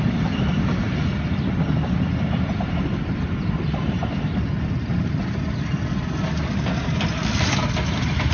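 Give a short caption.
13up Awam Express passenger train rolling past on the track, a steady sound of its coaches on the rails.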